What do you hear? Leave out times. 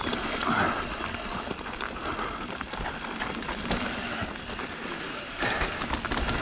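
Radon Jab enduro mountain bike descending a dirt singletrack: wind rushing over the helmet- or bar-mounted camera microphone, with tyre rumble on dirt and leaves and knocks from the bike over bumps.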